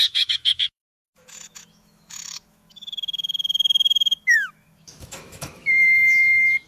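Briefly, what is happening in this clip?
Common iora (sirtu, cipoh) calling over and over. Long, level whistled notes each end in a sharp downward slur, and they alternate with quick chattering bursts, with short silent gaps between phrases.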